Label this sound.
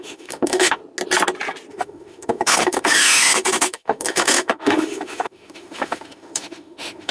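cordless drill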